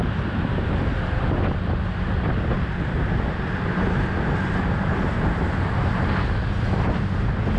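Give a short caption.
Wind rushing over the microphone of a moving scooter, a steady loud rumble, with the scooter's engine running beneath it.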